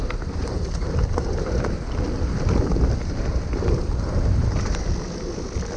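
Wind buffeting the microphone and tyres rolling over a rough dirt trail on a mountain-bike descent, with many small rattles from the bike over the bumps. Near the end a short voice call slides down in pitch.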